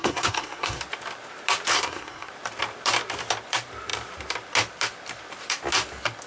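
Plastic clips of a Dell Studio 1555 laptop's screen bezel snapping into place as the bezel is pressed onto the lid: a run of sharp, irregular clicks.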